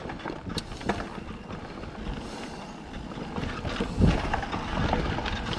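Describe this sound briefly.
Mountain bike rolling fast over a gravel forest road, tyre rumble and frame rattle mixed with wind buffeting the microphone.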